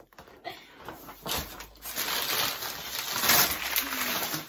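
Large cardboard shipping box being handled close to the microphone: a run of scraping and rustling cardboard that starts about one and a half seconds in and grows louder.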